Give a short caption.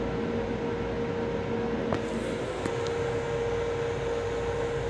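Steady interior hum of an LIRR M7 electric railcar heard inside its restroom.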